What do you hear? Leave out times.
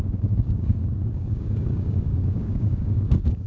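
Light car driving, heard from inside the cabin: a steady low rumble of engine and road noise.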